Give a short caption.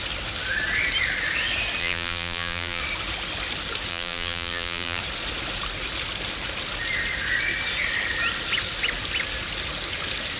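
Garden pond water trickling and splashing steadily.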